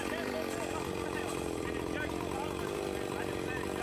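Chainsaw engine running steadily without cutting, its note dropping a little in the first second and then holding, with people talking nearby.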